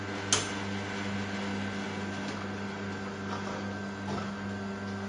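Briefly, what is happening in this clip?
Expobar Carat espresso machine humming steadily as its pump runs during extraction.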